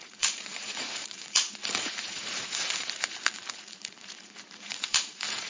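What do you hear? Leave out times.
Plastic bubble wrap being popped between the fingers.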